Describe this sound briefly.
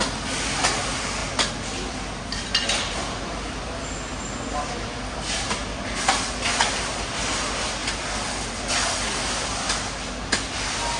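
Scattered sharp knocks and clicks of a large knife being worked into the head of a whole bluefin tuna, over a steady low hum.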